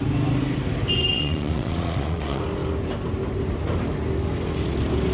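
Busy city street traffic: the engines of cars, buses and motorbikes running and passing close by, a steady low noise without a break.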